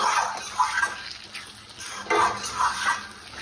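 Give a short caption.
A metal spoon stirring and scraping thick chicken gravy around a metal kadai in irregular strokes, with sharp clinks of the spoon against the pan. The coconut paste has just been added and is being mixed in.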